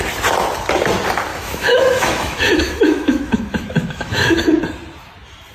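A person laughing in short repeated bursts, fading away about five seconds in.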